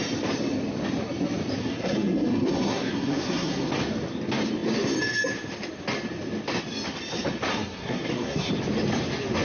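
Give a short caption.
Indian Railways express train running: a steady rumble with wheels clattering over rail joints, and short high metallic wheel squeals now and then.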